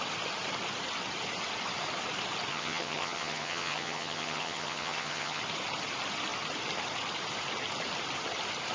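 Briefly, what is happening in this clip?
Steady rushing noise of running water, even and unchanging throughout.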